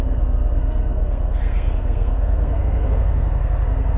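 Harley-Davidson Fat Bob's Milwaukee-Eight 107 V-twin running at low riding speed, picking up a little about two and a half seconds in. A short hiss comes about one and a half seconds in.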